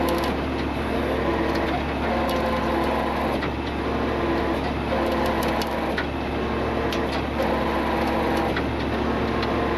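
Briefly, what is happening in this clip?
Tow truck engine running at a steady speed to power its winch during a vehicle recovery.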